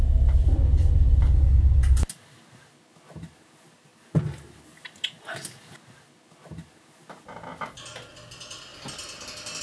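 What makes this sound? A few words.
drone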